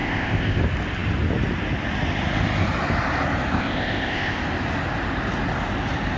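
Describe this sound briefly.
Steady outdoor urban background noise: an even hum of distant traffic, with no single event standing out.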